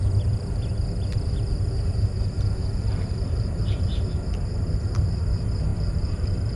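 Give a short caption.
Steady high-pitched insect chorus with a low rumble underneath and a few short clicks.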